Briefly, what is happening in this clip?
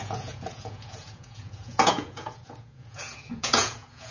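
Dishes, a pot and cutlery clattering and clinking in a kitchen sink as they are washed by hand, with a few sharp knocks.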